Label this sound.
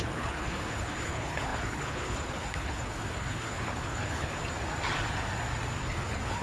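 ambient rumble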